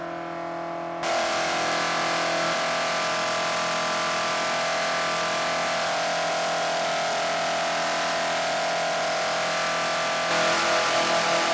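Cosworth BDG 2-litre twin-cam four-cylinder racing engine with Lucas mechanical fuel injection running on a dynamometer, held at a steady speed. It gets suddenly louder about a second in, and louder again with a slight wavering near the end.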